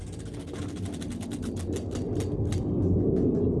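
Spinning prize wheel, its red flapper ticking over the pegs: rapid clicks that slow steadily as the wheel loses speed and stop about three seconds in, with a low rumble underneath.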